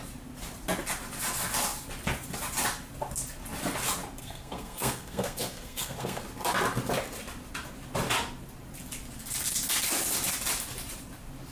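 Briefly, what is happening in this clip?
Cardboard box of O-Pee-Chee hockey card packs being opened and the packs pulled out, giving a string of short rustles and light taps.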